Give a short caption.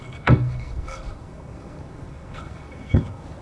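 Cordless drill boring holes through a wooden batten: three runs of the motor.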